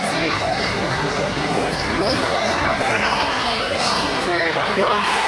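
A basketball dribbled on a hardwood gym floor, under steady chatter from a crowd of spectators.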